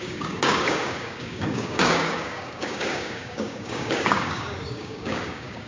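Squash rally: the ball is struck by rackets and cracks off the court walls, about eight sharp hits at irregular intervals of roughly a second, each ringing on in the glass-walled court.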